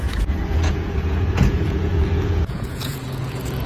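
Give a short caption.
Street traffic.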